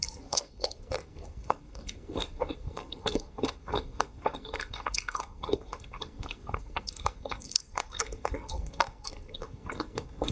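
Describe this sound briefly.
Close-miked crunching, biting and chewing of a frozen ice-cream bar, with its hard outer layer cracking into pieces in the mouth. The crisp bites and chews come thick and irregular.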